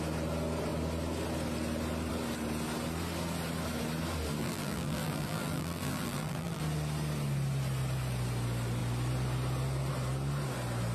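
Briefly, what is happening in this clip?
Off-road truck engine labouring as it wades through a river, with water rushing and splashing against the body.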